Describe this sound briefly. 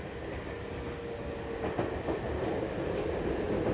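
Onboard running noise of a Yokohama Minatomirai Railway Y500-series electric train heard from inside the car.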